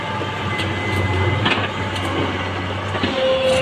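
L&T-Komatsu PC200 hydraulic excavator's diesel engine running steadily as the arm moves and the bucket comes down to the ground. There is a clank about one and a half seconds in and a brief steady whine near the end.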